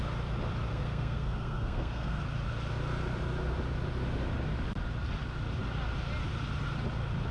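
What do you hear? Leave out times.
Motorbike engine running steadily while riding, a constant low drone with road noise.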